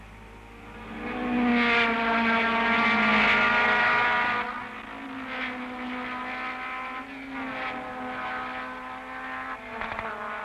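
Formula Junior single-seater racing cars running hard as a group comes through a corner. Several engine notes rise and fall, loudest from about a half to four and a half seconds in, with further cars following.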